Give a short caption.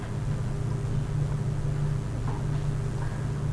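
Steady low electrical or fan-like hum with an even hiss of background noise, and a few faint clicks.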